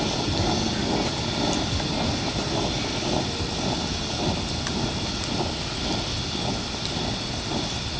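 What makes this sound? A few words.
pressure lantern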